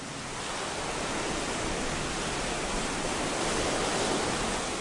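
Ocean surf breaking and washing up a beach, swelling about half a second in and easing near the end, with some wind on the microphone.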